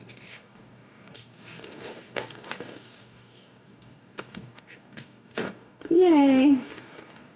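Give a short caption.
Small metal clicks and clinks of swivel snap hooks on a webbing strap being handled and clipped onto a bag's metal rings.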